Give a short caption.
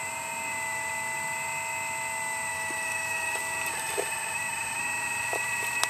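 Radio-controlled model excavator's motors whining steadily as it digs and swings its arm. The pitch sags briefly every so often, with a few faint clicks.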